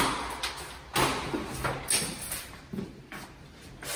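Apartment front door's lock and handle being worked: three sharp clacks about a second apart as the door is unlocked and opened.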